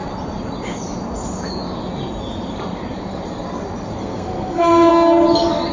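South Western Railway electric multiple unit sounding its horn. A two-tone blast ends on its lower note just at the start, then a longer single-note blast begins about four and a half seconds in and fades away over about two seconds.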